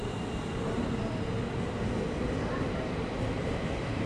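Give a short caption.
Electric train running at a station platform, a steady loud rumble of wheels and running gear with a faint drawn-out hum.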